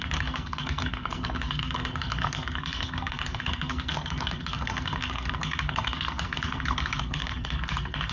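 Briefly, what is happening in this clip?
Continuous fast typing on a Bear65 V1 custom mechanical keyboard with lubed-and-filmed Marshmallow switches, a polycarbonate plate, Durock stabilizers and GMK Shoko keycaps: a dense, even stream of keystrokes with no pauses.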